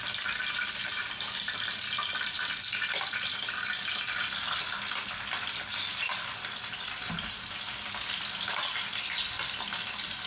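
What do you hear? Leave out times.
Diced carrots and green capsicum frying in hot oil in a frying pan: a steady sizzle.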